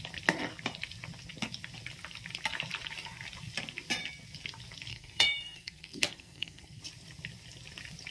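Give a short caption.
Battered chicken pieces deep-frying in hot oil on low heat, with a steady crackling sizzle. A perforated metal slotted spoon turns the pieces, scraping and clinking against the kadai now and then.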